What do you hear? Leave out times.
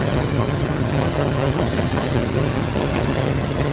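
Double-stack intermodal freight train's well cars rolling past at close range: a loud, steady noise of steel wheels running on the rails.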